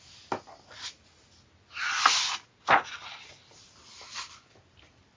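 Paper pages of a hardcover picture book being turned by hand: a soft swish of paper about two seconds in, with light clicks and taps of the book being handled.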